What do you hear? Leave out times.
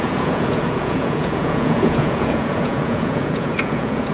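Car engine and tyre noise heard from inside the cabin while driving through city traffic, steady with a low hum and a few faint clicks.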